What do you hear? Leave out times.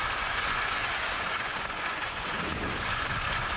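Wind rushing and buffeting over the microphone, with skis sliding and scraping on the piste during a downhill run.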